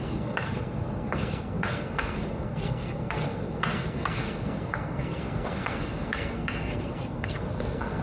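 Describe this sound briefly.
Chalk writing on a chalkboard: an irregular run of quiet short taps and scratches as the strokes are made, sometimes bunched several together.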